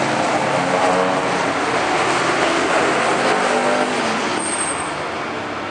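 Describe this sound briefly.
Engines of a line of classic sports cars passing together on a race circuit, several engines running at once with their notes overlapping and shifting.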